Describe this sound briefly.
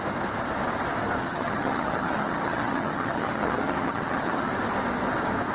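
Steady rushing noise of a boat underway: churning wake water and wind buffeting the microphone.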